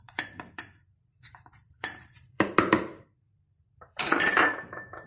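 Metal spoon clinking and scraping against a small glass bowl as cornflour is tipped out of it: a few separate light knocks with short ringing, then a longer scrape about three and a half seconds in.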